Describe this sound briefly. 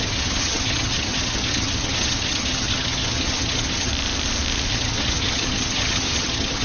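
Steady hiss with a constant low hum underneath: the background noise of an old VHS tape transfer.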